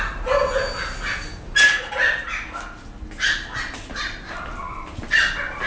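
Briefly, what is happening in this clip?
Dogs barking and yipping.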